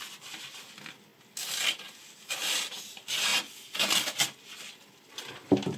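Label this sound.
knife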